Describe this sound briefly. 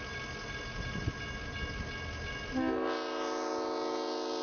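EMD GP-series diesel locomotive horn blowing the grade-crossing signal, long, long, short, long.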